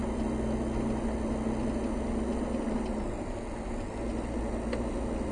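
A car driving on a paved road, heard from inside the cabin: steady engine hum and tyre noise. The hum eases a little about three seconds in.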